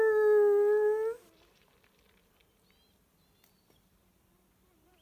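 A man's imitation wolf howl, close and loud, used as a wolf call: one long call that slides slowly down in pitch and cuts off about one and a half seconds in, followed by near silence with a few faint chirps.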